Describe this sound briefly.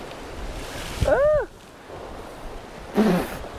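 Sea waves surging and breaking against the rocks below, with wind buffeting the microphone.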